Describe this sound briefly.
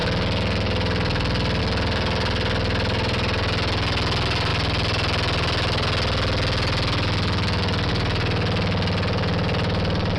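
Engine of a motorized outrigger boat running steadily while the boat is underway, loud and close, with a steady rushing noise over it.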